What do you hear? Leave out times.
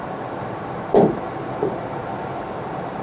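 Three short, sharp clicks over a faint steady hiss.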